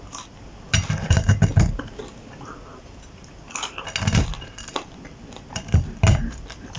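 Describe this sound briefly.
Close-miked chewing and biting of mouthfuls of chicken massaman curry and fries, in irregular short wet and crunchy mouth sounds.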